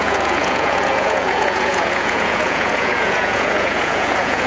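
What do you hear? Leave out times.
A large crowd applauding steadily, with voices and shouts mixed into the clapping.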